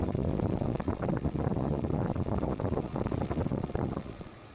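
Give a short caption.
Chevrolet 2500HD pickup's V8 engine idling steadily, heard up close in the open engine bay with the serpentine belt and pulleys turning.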